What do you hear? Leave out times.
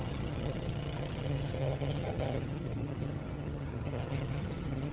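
Off-road 4x4 engine running and revving up and down.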